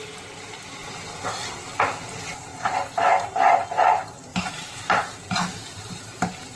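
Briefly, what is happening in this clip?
Wooden spatula stirring and scraping egg bhurji (eggs scrambled into an onion-tomato masala) in a non-stick kadai, over a steady frying sizzle.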